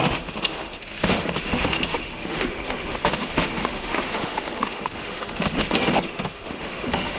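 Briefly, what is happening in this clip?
Mountain bike rolling down a rough technical trail: a continuous clatter of tyres over dirt, roots and rock, with irregular knocks and rattles from the bike as it hits bumps and drops.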